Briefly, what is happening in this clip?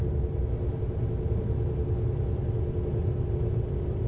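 Diesel engine of an Alstom LINT 41 H diesel multiple unit running steadily, a low hum with a couple of steady droning tones.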